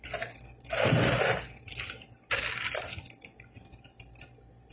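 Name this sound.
plastic bag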